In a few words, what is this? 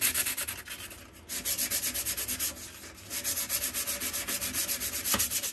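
hand sanding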